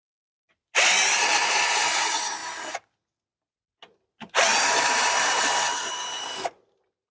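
A cordless screw gun with a square bit backs out the screws holding a camper's winch cover. It runs in two bursts of about two seconds each, each easing off a little toward its end, with a short click between them.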